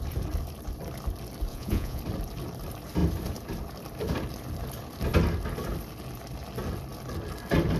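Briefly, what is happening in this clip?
Elbow macaroni and ground meat simmering in their sauce in a pan, bubbling steadily with irregular small pops, and now and then a louder pop.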